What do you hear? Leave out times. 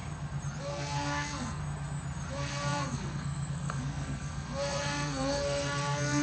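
Electric RC plane's brushless outrunner (Scorpion SII-2208-1100KV) spinning a 9x4.7 propeller, a buzzing whine that rises and falls in pitch again and again as the throttle changes and the plane sweeps past.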